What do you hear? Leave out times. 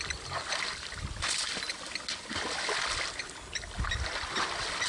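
African elephant bull wading in a shallow waterhole, water sloshing and splashing around its legs and trunk, with several sharp splashes among the trickling.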